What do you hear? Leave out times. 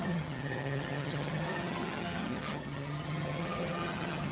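Competition car's engine at full effort, heard from inside the cabin.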